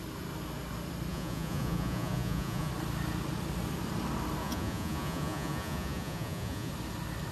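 Low rumble of a distant motor vehicle passing, swelling about two seconds in and slowly fading.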